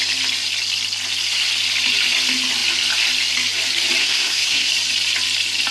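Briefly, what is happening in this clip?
Hot oil sizzling steadily in a wok around deep-frying dried anchovies as they are scooped out.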